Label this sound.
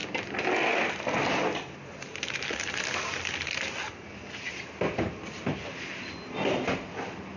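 plastic wrap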